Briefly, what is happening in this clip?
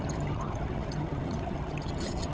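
Wind rumbling on the microphone over faint lapping and splashing of water stirred by a hand at the bank's edge.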